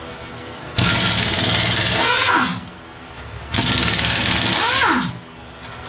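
Pneumatic impact wrench hammering in two bursts of nearly two seconds each, with a third starting near the end, as it breaks loose the cylinder head bolts on a Ford V8. Each burst ends in a falling whine as the tool spins down. Between the bursts the air compressor keeps up a steady, quieter hum.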